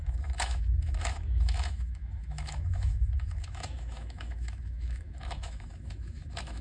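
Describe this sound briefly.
Plastic layers of a 3x3x3 Fisher cube clicking and clacking as they are turned by hand, in irregular runs of quick turns broken by short pauses, over a low rumble.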